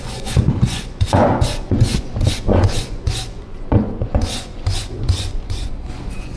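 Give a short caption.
Steel wool scrubbing the wet, rusty steel barrel and receiver of a K98 Mauser rifle in quick back-and-forth strokes, rubbing off the oxide loosened by boiling.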